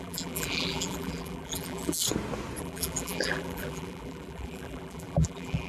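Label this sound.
chewing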